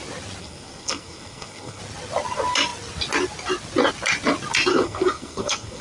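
Soft, wet mouth clicks and smacks of chewing a mouthful of rice, about seven irregular clicks with the loudest nearly halfway through.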